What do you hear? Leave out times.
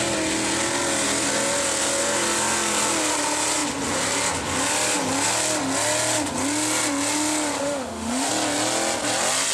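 Mega truck engine with open exhaust headers running at high revs under load in deep mud, the pitch wavering up and down as the throttle is worked.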